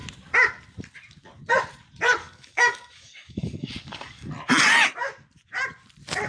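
A dog barking repeatedly in short, sharp barks, with a louder rushing burst about four and a half seconds in.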